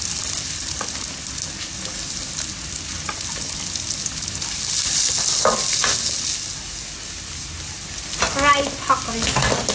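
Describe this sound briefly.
Garlic and onion sizzling in hot soybean oil in a steel wok, with a spatula scraping and clicking against the metal as it stirs.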